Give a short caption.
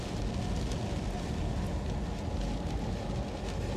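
Heavy rain and wind on a car driving on a wet road, heard from inside the cabin: a steady, loud rush with a deep rumble underneath.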